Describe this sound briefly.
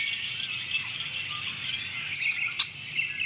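Many small birds chirping and calling over one another in quick rising and falling notes.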